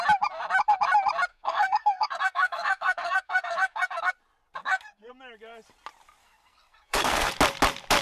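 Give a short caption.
A flock of geese honking and calling as it comes in, a dense run of calls that breaks off now and then.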